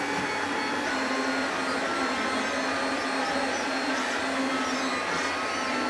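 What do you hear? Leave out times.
LulzBot FDM 3D printer printing PLA parts: its stepper motors whine in shifting tones as the print head moves, over the steady hum of its cooling fans.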